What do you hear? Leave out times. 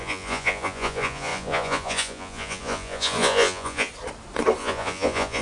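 Close-up eating sounds: chewing and other mouth noises, with a spoon clinking and scraping on a plate between bites, in many short irregular clicks and crackles.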